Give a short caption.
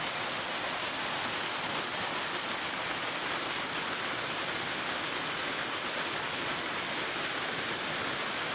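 Steady rush of fast-flowing water from a swollen, muddy river and close white water churning in a channel.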